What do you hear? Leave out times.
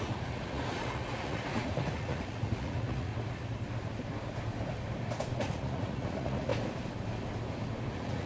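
Express train running along the track: a steady rumble with the clickety-clack of wheels over rail joints and occasional sharper clacks.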